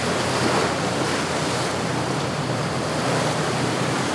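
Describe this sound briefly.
Wind buffeting the microphone over the wash of surf and waves, with a steady low hum of boat engines underneath.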